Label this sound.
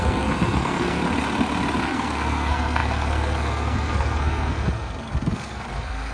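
forklift engine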